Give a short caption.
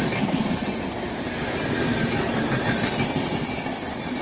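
Coaches of a long Indian Railways passenger train passing close by at speed.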